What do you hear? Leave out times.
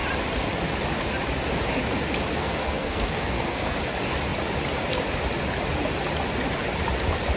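Shallow, rocky river rushing steadily over stones.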